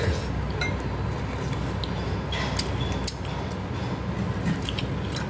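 A steady low rumble of background noise, with a few light clicks and clinks of chopsticks on a dish as a home-cooked dish is being tasted.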